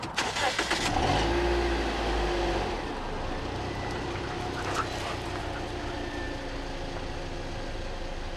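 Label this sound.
car engine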